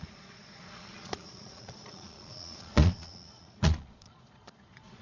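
Pickup truck doors slammed shut twice, less than a second apart, after small clicks and rustling of people climbing into the cab. A steady high insect buzz from outside stops as the second door closes.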